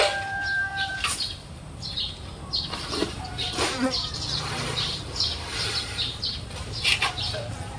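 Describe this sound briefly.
Sand being sifted by hand through a wire-mesh screen: irregular rustling and scraping of sand across the mesh, broken by a few sharp knocks.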